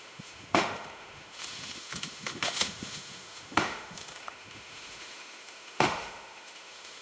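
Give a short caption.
A Norlund tomahawk-style axe biting into the hard, dry wood of a standing dead oak, in a long series of sharp chopping strikes.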